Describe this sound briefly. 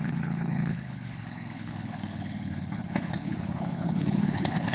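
Toro Twister utility vehicle's engine running and revving up and down as it slides around on snow.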